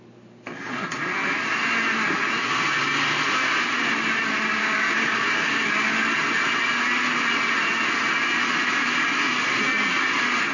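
Countertop blender switched on about half a second in, running steadily for about ten seconds as it purées banana and almond milk into a smoothie, then winding down near the end.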